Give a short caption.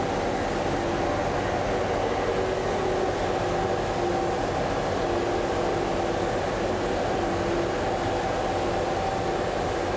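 Industrial roller coater with its UV curing unit running: a loud, steady machine hum with a few held tones over a constant rushing noise.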